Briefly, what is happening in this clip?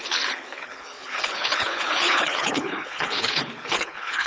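Skateboard wheels rolling over concrete, a rough rumbling noise that swells and fades, broken by several sharp clacks of the board striking the ground or the wooden box.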